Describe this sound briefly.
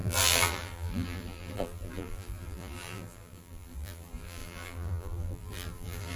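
Hands pressing and rubbing on a patient's back and shoulder on a treatment table, with soft rustling of the table cover and clothing.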